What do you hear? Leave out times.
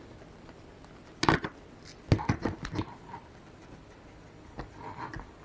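Small electric drill run in three short bursts.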